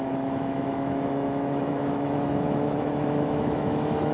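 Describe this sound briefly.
Motorcycle engine running on the road.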